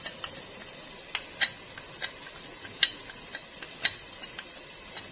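Small plastic spoon tapping against a cut-glass dish and a steel pot while spooning chilli powder into the pot: light, irregular clicks, the loudest about three and four seconds in.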